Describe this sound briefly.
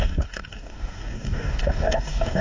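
Underwater sound of water gurgling and sloshing, with many sharp clicks scattered throughout.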